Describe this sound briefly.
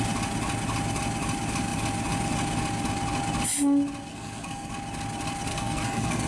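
A British Rail Class 50 diesel locomotive running its English Electric 16-cylinder engine as it draws slowly past, with a steady high whine over the deep engine note.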